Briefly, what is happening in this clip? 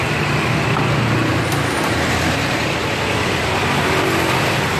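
Steady road traffic noise.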